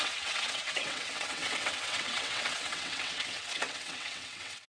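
Potato pieces sizzling steadily in hot mustard oil in a kadai, with a few light scrapes of a metal spatula stirring them. The sound cuts out abruptly just before the end.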